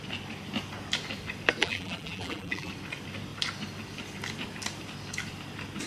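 Irregular light clicks and scrapes of a metal fork against a dish of takeaway food as chicken shashlik is picked up to eat, a sharper pair of clicks a little under two seconds in.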